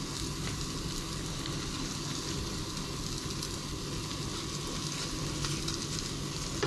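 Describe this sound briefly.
Mushroom-and-cheese omelette frying gently in a nonstick frying pan with a steady, faint sizzle. A few single spatula clicks against the pan.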